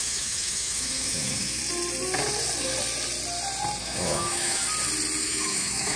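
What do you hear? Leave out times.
Beef roast searing in hot oil in a cast-iron skillet: a loud, steady sizzle, with a few clicks and scrapes of metal tongs as the meat is turned.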